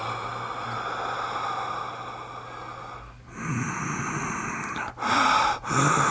man breathing deep